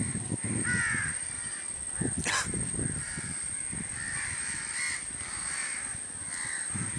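Crows cawing repeatedly from a treetop, over a low uneven rumble and a steady faint high whine. A sharp click about two seconds in.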